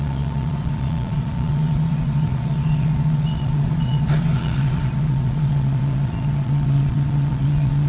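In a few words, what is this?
machine hum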